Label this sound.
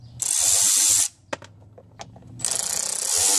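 cordless ratchet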